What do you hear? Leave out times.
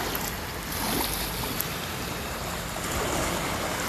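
Small sea waves washing against a rocky shoreline, with steady wind noise on the microphone.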